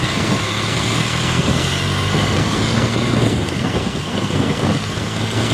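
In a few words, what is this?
motorcycle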